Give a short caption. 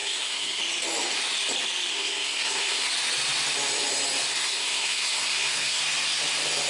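Electric grinder cutting the head off a steel body mount bolt that spins in its rubber-mounted socket and cannot be unscrewed. It runs in repeated short bursts.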